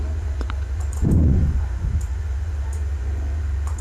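A few sparse, faint computer mouse clicks over a steady low hum, with one short low sound about a second in.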